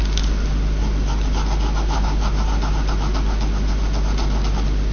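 Pencil scratching on sketchbook paper in a quick run of short strokes, over a steady low hum.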